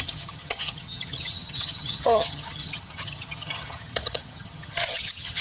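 A knife blade jabbing and digging into wet mud while hunting for mud clams, with scattered sharp clicks where the blade meets hard objects. A brief pitched call comes about two and a half seconds in.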